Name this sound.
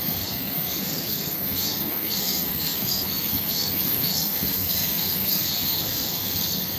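cricket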